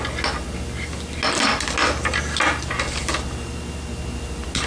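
Handling noise from a plastic LED dog collar and its USB charging cable: a scatter of sharp plastic clicks and taps, over a low steady hum.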